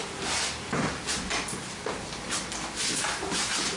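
Handling noise from an air rifle being picked up and raised to the shoulder: one sharp knock about a second in, then a few lighter clicks and knocks.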